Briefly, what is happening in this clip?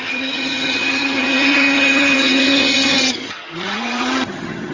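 Snowmobile engines at high revs.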